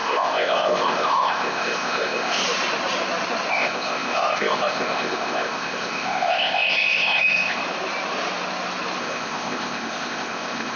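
Fire truck engine running steadily at the fire scene, with distant voices of fire crews over it and a brief high tone about six seconds in.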